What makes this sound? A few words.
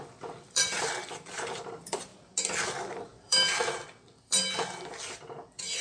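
ladle and wok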